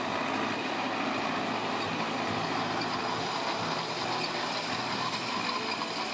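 Fendt 309 LSA tractor's diesel engine running steadily as it drives across grassland with its rear-mounted Amazone fertiliser spreader working.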